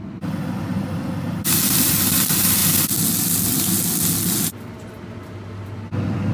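Bone-in rib eye steak sizzling loudly in a cast iron skillet, starting abruptly about one and a half seconds in and cutting off suddenly about three seconds later. A low steady hum runs underneath.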